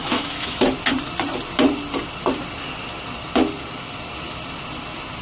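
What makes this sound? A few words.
stirring in wok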